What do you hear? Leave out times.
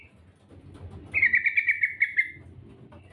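Female yellow-vented bulbul (trucukan) calling.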